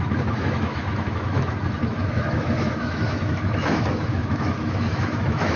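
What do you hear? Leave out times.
Outboard boat motor running steadily at low speed.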